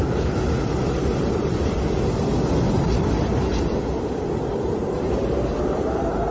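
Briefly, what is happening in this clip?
Storm wind gusting in a blizzard.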